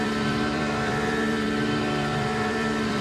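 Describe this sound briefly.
Tormach PCNC 1100 CNC mill cutting a deep pocket in an aluminium block with an end mill under flood coolant. The spindle and cut make a steady hum with several held tones, unchanging throughout.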